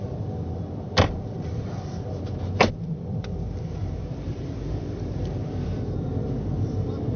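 Plastic glovebox lid of a 2015 Dacia Duster being handled and snapped shut: two sharp clicks, the second one louder, about a second and a half apart. They sit over the steady background din of a busy hall.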